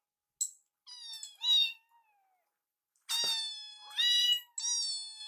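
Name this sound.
kitten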